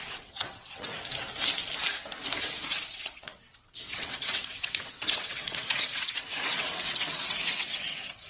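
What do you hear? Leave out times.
Blue painter's masking tape being peeled off a freshly spray-painted car body and crumpled in the hands: a run of ripping and crinkling.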